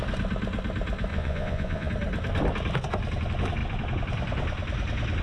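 A fishing boat's engine running steadily with an even, rapid pulse. A couple of sharp knocks sound a little over two and a half seconds in.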